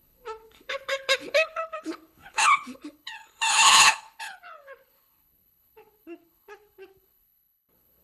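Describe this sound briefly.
Chimpanzee calling in a pant-hoot sequence.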